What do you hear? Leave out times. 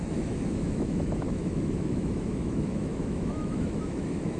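Wind buffeting the microphone over the steady rush of sea surf.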